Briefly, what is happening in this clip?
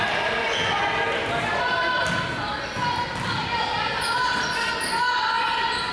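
A basketball bouncing on a hardwood gym floor during play, with players' and spectators' voices echoing in a large gym. A referee's whistle blows three short, sharp blasts.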